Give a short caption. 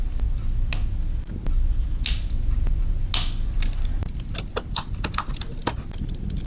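LEGO plastic pieces being handled and snapped together.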